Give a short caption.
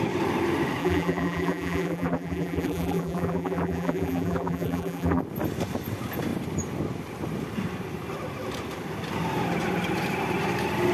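Motorcycle engine running while riding at road speed.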